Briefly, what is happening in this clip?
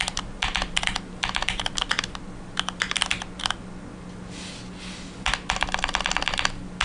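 Typing on a Keychron Q1 mechanical keyboard with an aluminium plate, tape mod and case foam removed, fitted with lubed Cherry MX Black Hyperglide linear switches and GMK keycaps.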